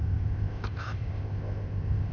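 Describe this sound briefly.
Sport-bike engines idling, a steady low rumble.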